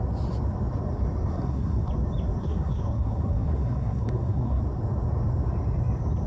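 A steady low outdoor rumble, like wind or distant traffic, with a small bird faintly giving a quick run of about four short descending chirps twice, a few seconds apart.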